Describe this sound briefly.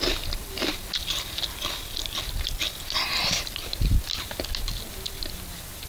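Crunchy packaged snack chips bitten and chewed: an irregular run of sharp crunches.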